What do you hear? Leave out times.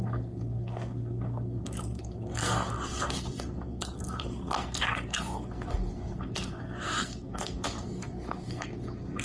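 Close-up chewing and biting of pizza and chicken wings, with many short wet mouth clicks scattered throughout.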